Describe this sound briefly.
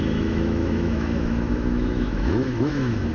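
Kawasaki ZX-10R's inline-four engine running steadily.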